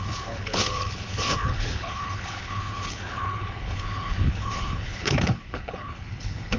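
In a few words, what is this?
backup alarm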